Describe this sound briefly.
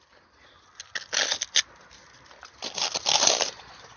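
Ouessant and Cameroon ewes biting and tearing at a crusty baguette held in the hand, in irregular bouts of crunching and ripping with short quiet gaps between.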